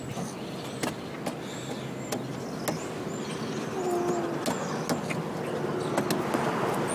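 Outdoor traffic noise, growing slightly louder toward the end, with several sharp clicks from a phone being handled.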